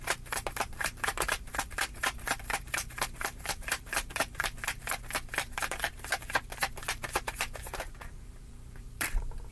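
A tarot deck being shuffled by hand, the cards clicking against each other in a quick, even run of about five or six a second. The shuffling stops about seven and a half seconds in, and a single sharper snap of cards comes near the end.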